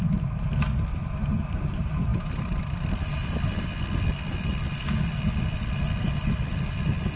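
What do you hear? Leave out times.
Wind rumbling over the microphone of a bicycle-mounted camera while riding along a paved path.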